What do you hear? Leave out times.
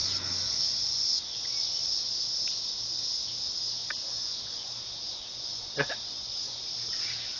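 Crickets chirring steadily as a high, even trill.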